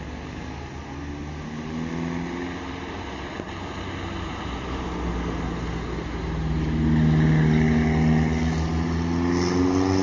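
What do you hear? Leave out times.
Minibus and truck engines pulling hard at full throttle as they climb a steep mountain road past close by, heard in several short cuts.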